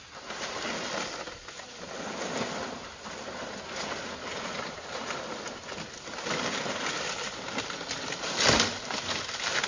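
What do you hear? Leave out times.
Palm leaves rustling and crinkling on and off as they are handled and laid over a bamboo roof frame.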